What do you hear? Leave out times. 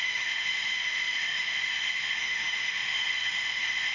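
F-16 Fighting Falcon jet engines running at taxi power: a steady, high-pitched turbine whine over a hiss, holding unchanged throughout.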